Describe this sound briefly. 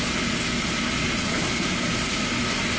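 Kitchen faucet running into a stainless steel sink.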